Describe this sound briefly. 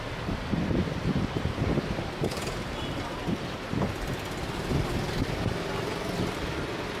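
Busy city street ambience.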